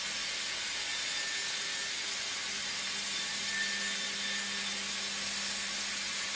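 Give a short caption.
A band sawmill cutting through a log on its carriage, with the debarker liner scoring a line through the bark just ahead of the band saw blade.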